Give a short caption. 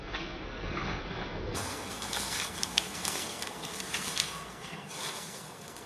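Outdoor ambience.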